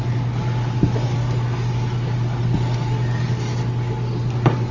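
A pot of soup beans foaming and fizzing after baking soda is stirred in, as a wooden spoon stirs it, with two light knocks of the spoon against the pot, about a second in and near the end. A steady low hum runs underneath.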